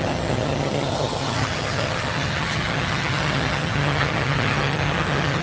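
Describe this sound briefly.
Double-stack intermodal freight train rolling past at speed: a steady rumble of well cars' steel wheels on the rail.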